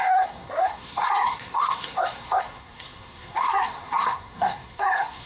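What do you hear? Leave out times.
Yorkie puppy crying.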